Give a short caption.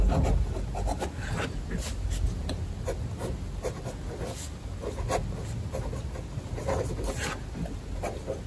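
Fine steel nib of a Kaweco Sport fountain pen writing a sentence on Rhodia dot-grid paper: faint, short scratching strokes in quick succession, the nib gliding smoothly over the paper.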